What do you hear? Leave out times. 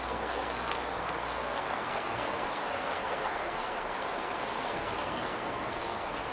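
Outdoor ambience: a steady background hum with short, high chirps scattered irregularly throughout.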